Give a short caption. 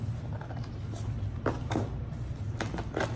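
Hardcover and paperback books being handled and stacked on a cloth-covered table: a few soft knocks and rustles.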